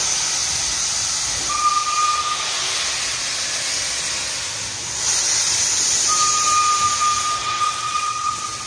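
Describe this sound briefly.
Steam locomotive moving slowly.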